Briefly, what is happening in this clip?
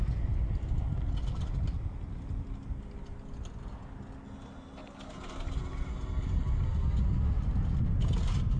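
Wind buffeting the camera microphone on a moving electric bike.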